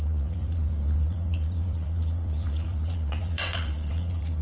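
Young macaques chewing and smacking on noodles: small wet clicks scattered through, with one sharper click about three and a half seconds in. A steady low hum runs underneath.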